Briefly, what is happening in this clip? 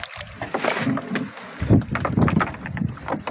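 Wind buffeting the microphone over water slapping against a small outrigger boat's hull, with irregular knocks and rustles as a gill net is paid out over the side.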